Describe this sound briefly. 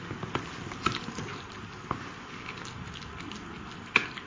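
A Jack Russell terrier gnawing a chew stick: irregular soft crunching and clicking of teeth.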